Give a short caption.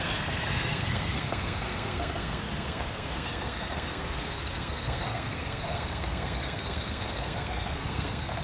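Small electric radio-controlled model airplane's motor and propeller whining high as it flies.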